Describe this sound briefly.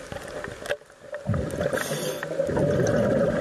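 Scuba diver breathing through a regulator underwater: short hissing inhalations alternating with rushing, bubbling exhalations, about five breath cycles at a slow, even pace.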